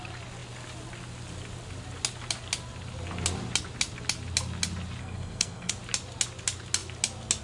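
Rapid sharp taps from a kitchen utensil at a food stall, about four half a second in short runs, starting about two seconds in and stopping near the end, over a steady low hum.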